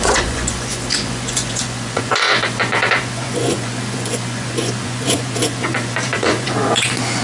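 Small handling clicks and scratches, with a denser scratchy cluster about two seconds in and a few more clicks near the end, over a steady low hum.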